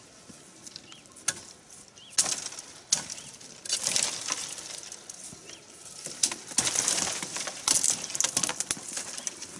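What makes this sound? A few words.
dry brush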